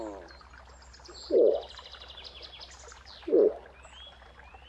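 Moose calling: a long moaning call falls away at the start, then two short, loud grunts about two seconds apart. Birds chirp faintly in the background.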